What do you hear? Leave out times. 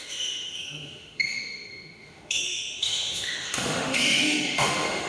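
Badminton rally.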